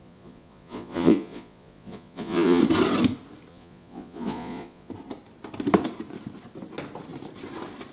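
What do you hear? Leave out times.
Cardboard boxes being handled on a tabletop: scattered rubs and light knocks.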